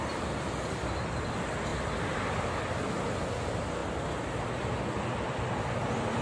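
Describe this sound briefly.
Steady noise of dense multi-lane highway traffic, mostly heavy freight trucks with buses and cars passing at speed: tyre noise and engine drone blended into a continuous wash.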